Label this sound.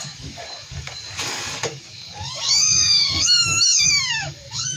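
kitten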